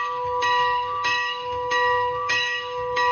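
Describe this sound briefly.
Small bronze church bell (35 kg, 39.5 cm across, strike note B, cast in 1957) swinging and ringing.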